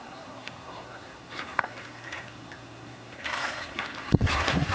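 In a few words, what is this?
water splashing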